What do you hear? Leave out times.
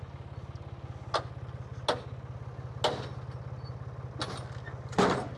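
A tractor engine runs steadily.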